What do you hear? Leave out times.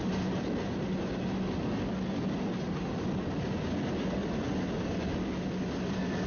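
Freight cars of a long mixed manifest train rolling past: a steady rumble and rattle of steel wheels on rail, with clicking over rail joints.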